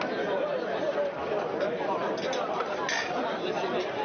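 Murmured chatter of many spectators talking at once, with a brief sharp clink about three seconds in.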